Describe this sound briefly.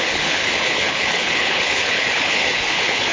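Steady rushing road noise of a vehicle driving on a wet highway, tyres hissing on the wet surface.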